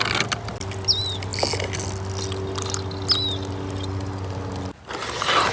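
A steady low mechanical hum made of several even tones, which cuts off suddenly about five seconds in. Two short high bird chirps sound over it, about two seconds apart.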